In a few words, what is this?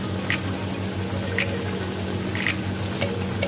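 frying oil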